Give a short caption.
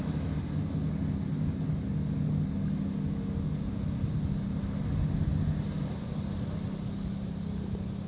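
A steady, low engine hum running at a constant speed, with an even hiss over it.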